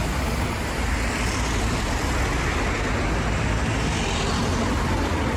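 Steady city road traffic: cars running past on the street, heard as an even wash of tyre and engine noise with a low rumble.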